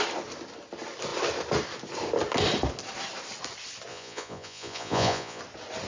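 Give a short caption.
Large cardboard shipping box being handled, with a few sharp knocks and scuffs against the cardboard.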